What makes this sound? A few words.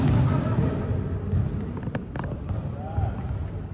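volleyball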